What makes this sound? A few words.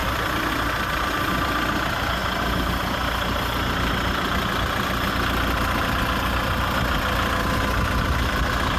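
tractor engine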